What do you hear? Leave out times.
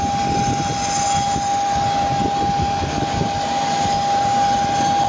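Jet aircraft engine running, a steady high whine over a rushing noise.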